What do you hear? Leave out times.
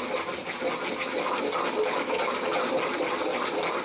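Wooden pestle grinding a soft paste in a ceramic suribachi mortar: a fast, continuous scraping and rubbing against the ridged bowl.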